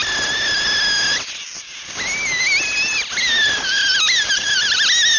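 Gas chainsaw cutting through a stack of slab wood: a high engine whine that dips in pitch as the chain bites and rises again when it frees. The whine breaks off briefly about one and a half seconds in.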